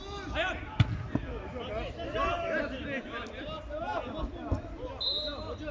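A football kicked hard: a sharp thump about a second in and another just after, among players' shouts. A short, high referee's whistle near the end stops play.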